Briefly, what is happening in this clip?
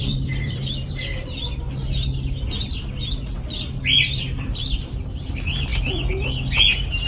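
Small birds chirping in quick twittering runs throughout, with chickens clucking now and then.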